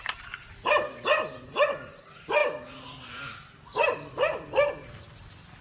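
A dog barking, a string of short high barks in two runs of three or four.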